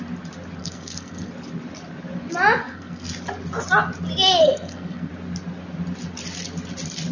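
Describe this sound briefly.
Tarot cards being handled, shuffled and drawn by hand: a run of soft, irregular clicks and patters over a steady low hum.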